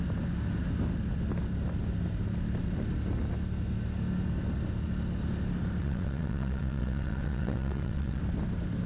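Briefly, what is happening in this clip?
ATV engine running steadily while riding along a dirt trail.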